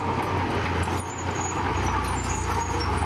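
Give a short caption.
Komatsu D31P crawler bulldozer's diesel engine running steadily as it pushes rocky soil, with the clatter of its steel tracks.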